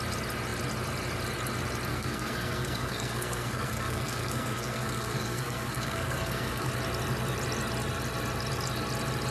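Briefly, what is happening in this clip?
Aquarium filtration.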